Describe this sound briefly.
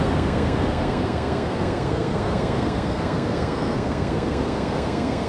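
Ocean surf breaking and washing over a rocky shore: a steady rushing noise with no let-up, its energy mostly low in pitch.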